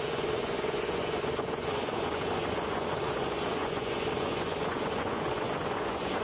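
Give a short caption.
MHU-83 bomb lift truck's engine running steadily with a constant hum.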